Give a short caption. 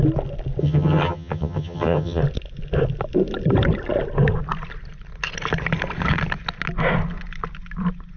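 Water sloshing and gurgling around a camera held underwater, muffled, with scattered small knocks and scrapes as a gloved hand works over gravel.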